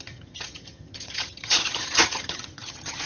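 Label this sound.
card pack wrapper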